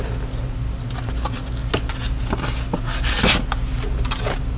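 Paper cash envelope and cash binder being handled: faint rustling with a few light clicks, the sharpest about three and a half seconds in.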